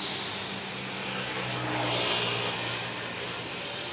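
An engine hum that swells louder about halfway through and then eases off again.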